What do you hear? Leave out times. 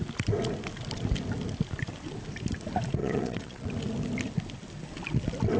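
Muffled underwater sound picked up through a camera's waterproof housing.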